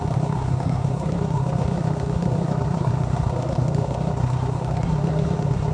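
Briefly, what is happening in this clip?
Allis-Chalmers B tractor's four-cylinder engine running steadily, with a slight wavering in pitch.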